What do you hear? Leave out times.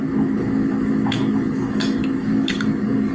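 Eating at the table: about seven sharp, irregular clicks and small taps of mouth and hands, over a steady low hum.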